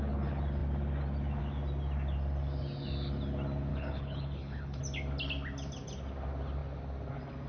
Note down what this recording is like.
Sonic exploration of areas affected by the planned federal motorway A100, Berlin. (SD702, Audio Technica BP4025)